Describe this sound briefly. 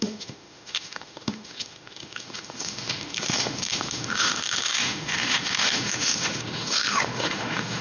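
Close-miked eating: a person chewing and biting food, with scattered wet mouth clicks and crunches.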